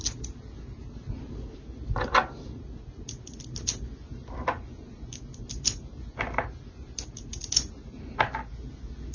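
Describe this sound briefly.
Small metal magnetic balls clicking and snapping together as rings of them are picked up and stacked into a cylinder.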